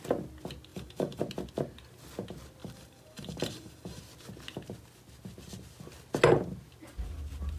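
Scattered light taps, clicks and rustles as a chenille microfiber duster on a metal wand is brushed over an artificial bonsai and knocks against the granite vanity, with one much louder knock about six seconds in. A low hum comes on near the end.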